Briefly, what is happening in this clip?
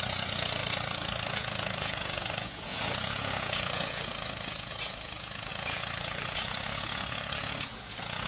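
Tractor engine sound running steadily.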